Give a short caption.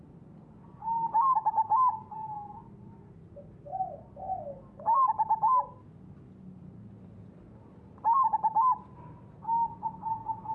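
Crossbred zebra dove (perkutut) cooing.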